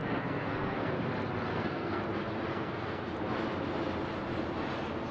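US Navy P-8 Poseidon's twin CFM56 turbofan engines, loud and steady as the jet passes low overhead.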